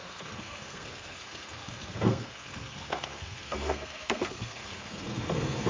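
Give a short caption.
Vegetables sizzling steadily in a frying pan, with occasional knocks and scrapes of a knife and spatula against the pan as they are stirred.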